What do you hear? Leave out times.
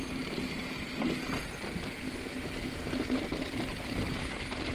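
Mountain bike ridden along a dirt trail: steady rolling noise from the tyres, with scattered knocks and rattles from the bike over bumps.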